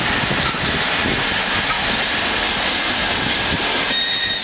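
ChS7 electric locomotive and its passenger coaches passing close by at speed, a steady loud roar of wheels and running gear on the rails, with a brief high-pitched squeal about three and a half seconds in.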